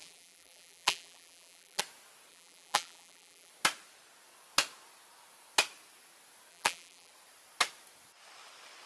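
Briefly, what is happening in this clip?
Long wooden pole brought down on a heap of chopped wood chips on a concrete floor, pounding the chips.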